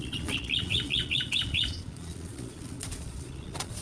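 A small bird chirping: a quick run of about eight short, falling chirps lasting under two seconds. Two sharp clicks follow later.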